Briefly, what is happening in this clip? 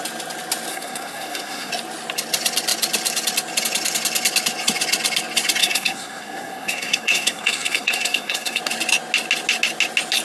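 Chef's knife chopping leafy herbs on a cutting board.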